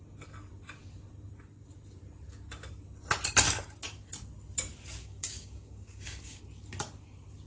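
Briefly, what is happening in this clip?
Light clicks and clinks of chopped cashews and almonds being picked from a small ceramic bowl and scattered over a plate of salad.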